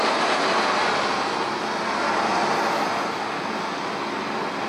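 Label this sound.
noise soundscape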